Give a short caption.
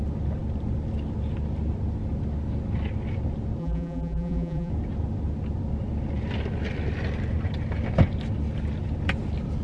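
Steady low hum of a car idling, heard from inside the cabin, with faint chewing and mouth sounds.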